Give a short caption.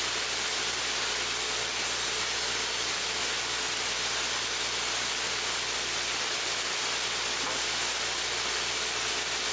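Truck-mounted borewell drilling rig's engine running steadily.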